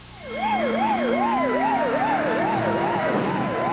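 Police car siren in a fast yelp, its pitch sweeping up and down about three times a second, starting after a moment of silence about half a second in.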